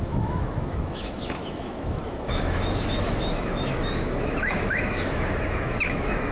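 Outdoor city background noise, a steady low hum, with several short, high bird chirps scattered through it. The background steps up a little about two seconds in.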